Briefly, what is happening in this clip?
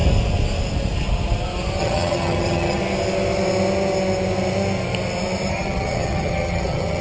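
DJI Phantom quadcopter's propellers humming as it flies back and descends toward its take-off point under failsafe, the hum's pitch wavering as the motors adjust.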